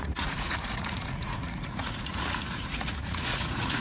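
A person chewing a mouthful of burger: faint, irregular wet clicks and smacks of the mouth.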